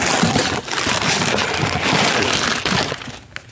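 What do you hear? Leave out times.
Plastic mailer bag crinkling and rustling as it is handled inside a cardboard box.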